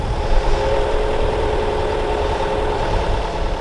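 Lifting crane's engine running steadily under load, with a steady whine from its winch as the strops take the strain of the sunken narrowboat.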